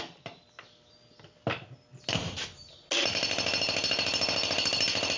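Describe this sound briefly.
Corded electric jackhammer breaking up an old concrete floor slab in runs of steady rapid hammering.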